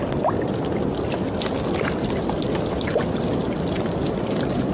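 Water trickling and dripping at the edge of thawing ice, with scattered drips and a few small plops.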